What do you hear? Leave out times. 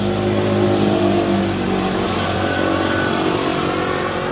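A motor engine passing by.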